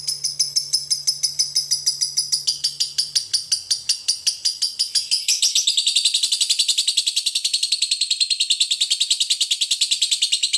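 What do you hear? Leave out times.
Fischer's lovebird singing a long 'ngekek' trill.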